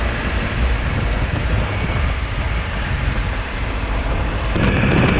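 Motorcycle engine running low and steady at slow riding speed. About four and a half seconds in, engine and wind noise grow louder as the bike speeds up out of the turn.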